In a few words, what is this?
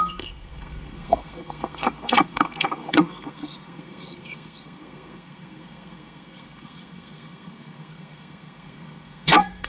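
air rifle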